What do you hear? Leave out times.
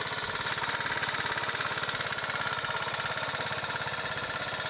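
Honda Z50J Monkey's small 49 cc four-stroke single-cylinder engine idling steadily with a rapid, even putter. It is running well, freshly repaired in the exhaust and carburettor.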